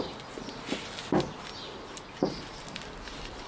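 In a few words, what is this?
knock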